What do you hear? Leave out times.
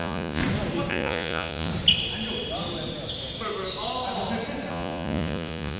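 Basketball bouncing on a hardwood gym floor during play, with players' voices calling out, echoing in a large hall.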